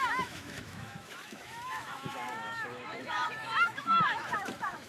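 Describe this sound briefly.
Several young female voices calling and shouting during a soccer match, in short overlapping calls, with a few brief thumps among them.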